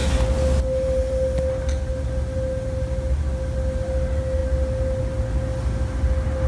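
A single steady pure tone held on one pitch, with a low rumble beneath it.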